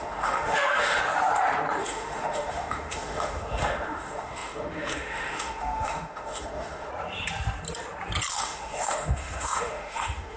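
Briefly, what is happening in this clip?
Close-up chewing and biting of fried catfish and rice eaten by hand, with wet mouth smacks and small crunches.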